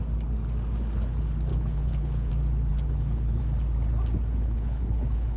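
Motorboat engine running steadily underway, a low hum, with water rushing past the hull and wind buffeting the microphone.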